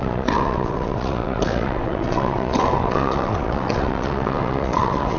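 Pickleball paddles hitting a plastic pickleball in a rally: a string of sharp pops, the loudest about a second apart, over the steady din of a large hall with play on neighbouring courts.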